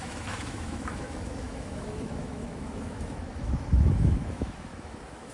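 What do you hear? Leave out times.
City street ambience with traffic going by, broken by gusts of wind buffeting the microphone.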